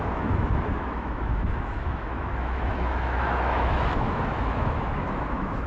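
Steady outdoor background noise in a suburban garden: a low rumble with a hiss over it, swelling a little around the middle.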